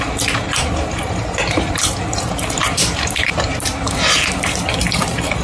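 Wet chewing of cooked goat ear and skin, with scattered short mouth clicks and smacks. One brief louder wet smacking sound about four seconds in.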